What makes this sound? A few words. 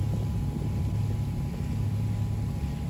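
engine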